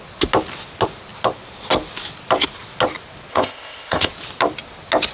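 A long-handled digging tool striking down into packed soil to dig a post hole, with sharp strikes about two a second.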